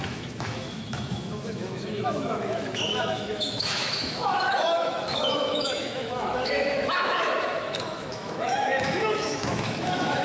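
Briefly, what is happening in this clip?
A basketball bouncing on an indoor gym court during play, with voices of players and onlookers calling out in the large hall.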